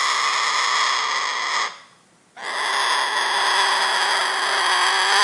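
Umbrella cockatoo giving long, drawn-out screaming wails in imitation of a person crying out in pain. Two long calls: the first breaks off about one and a half seconds in, and the second starts just under a second later and holds for about three seconds.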